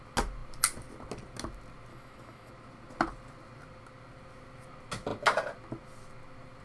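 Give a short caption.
Hands handling and opening a 2016 Panini National Treasures trading-card box: scattered sharp taps and clicks of cardboard.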